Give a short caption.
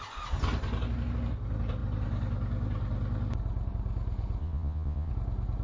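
Indian Roadmaster's V-twin engine being started.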